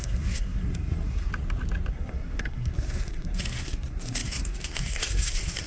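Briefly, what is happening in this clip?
Thin plastic crinkling and tearing in short spells, with small clicks, as a drinking straw is unwrapped and pushed into a paper drink carton.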